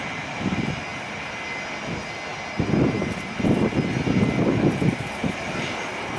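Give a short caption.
Boeing 737-800's CFM56-7B turbofan engines running at low thrust as the airliner taxis, a steady high whine over a jet hiss.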